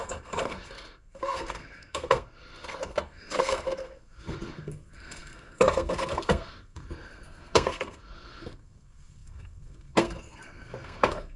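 Small metal microwave-magnetron parts clinking and knocking as they are set down and slid into rows on a steel scale platform: irregular sharp clicks, several a second.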